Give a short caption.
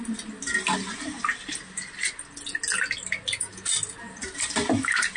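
Water dripping and splashing faintly as soaked rice is scooped by hand out of a steel bowl of water, in scattered small drips and splatters.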